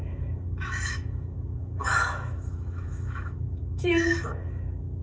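A woman's short, breathy exhales, twice, as she lifts dumbbells through cleans between counted reps. She counts "two" near the end, over a low steady hum.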